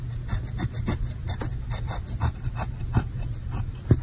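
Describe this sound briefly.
Pencil scratching faintly on paper in many short quick strokes as zigzag dinosaur teeth are drawn.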